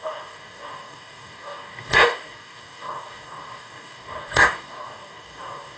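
Two sharp single hand claps about two and a half seconds apart, keeping a slow, even beat of the kind used to mark a Carnatic tala.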